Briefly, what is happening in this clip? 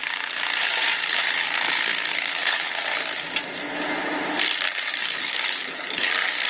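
FX26 Defender forestry mulcher, a toothed drum head on a mini excavator's arm, shredding dry brush and small branches: a loud, steady churning full of cracking and snapping wood, over a steady hum.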